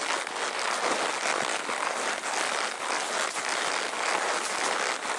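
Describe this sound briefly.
Continuous crackly rustling of brush and pine branches brushing past a horseback rider on a narrow trail, full of small sharp ticks.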